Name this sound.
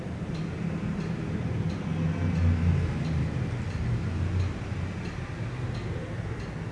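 room tone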